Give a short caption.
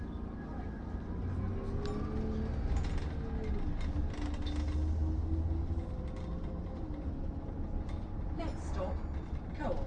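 Engine and road rumble heard from inside a moving single-deck bus.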